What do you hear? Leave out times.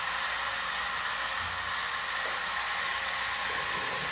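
Sky-Watcher AZ-GTi altazimuth mount's motors slewing at speed on a GoTo command, a steady whir with a high whine.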